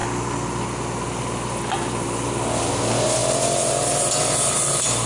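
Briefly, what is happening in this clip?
Kubota K008 mini excavator's diesel engine running steadily while its hydraulics work the bucket into a bush.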